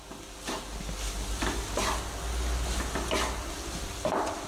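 Maggi noodles with egg and vegetables sizzling in a non-stick frying pan while being stirred and tossed with wooden spatulas, the spatulas scraping and knocking against the pan about seven times, over a low steady hum.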